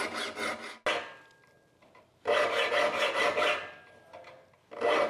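A triangular saw file rasps back and forth across the steel teeth of a crosscut hand saw clamped in a saw vise: this is hand-sharpening of the saw, one tooth after another. There are three bursts of quick strokes, each over a second long, with short pauses as the file moves on to the next tooth.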